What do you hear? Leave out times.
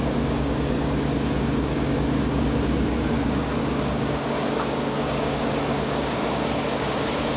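A fishing vessel's diesel engines running steadily with an even low hum, under a constant rushing hiss.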